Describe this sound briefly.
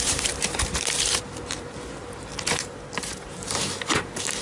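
Slime squeezed, poked and stretched by hand: a dense run of small sticky clicks, pops and crackles that sound like tearing, with short quieter pauses.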